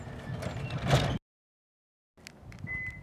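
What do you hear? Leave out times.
Three short clips of car and door handling sounds, each cut off abruptly into dead silence. There are clicks and knocks, a noisy stretch that builds to a thud, and a short high beep in the first and last clips.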